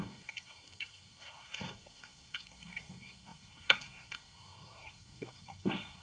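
Close-miked eating sounds: chewing and wet lip smacks in scattered short bursts. A little past the middle there is one sharp clink as a drinking glass is picked up from the table, followed near the end by sips from the glass.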